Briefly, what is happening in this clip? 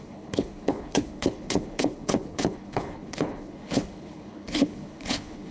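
Kitchen knife mincing onion on a cutting board.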